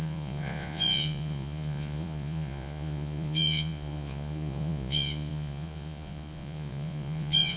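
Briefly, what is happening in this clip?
An animal calling.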